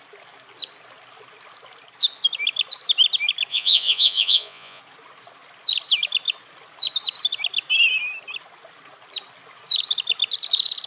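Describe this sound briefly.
European robin singing.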